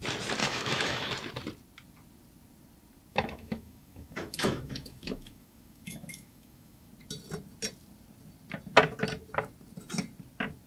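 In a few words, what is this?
handling noise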